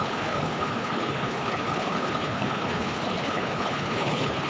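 Swift, shallow river water rushing and churning over rocks in a steady wash of noise, with a thin, steady high tone running through it.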